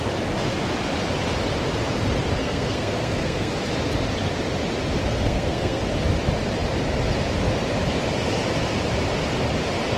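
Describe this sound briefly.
Atlantic Ocean surf washing on the beach: a steady, even rush of noise.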